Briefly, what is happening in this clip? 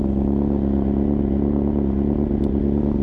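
BMW S1000RR inline-four motorcycle engine pulling under way, ridden from the bike.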